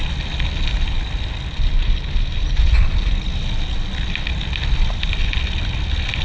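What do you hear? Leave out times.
Mountain bike ridden over a dirt and gravel forest trail, heard from a chest-mounted camera: a steady low rumble of tyres and air with frequent rattles and knocks from the bike over bumps.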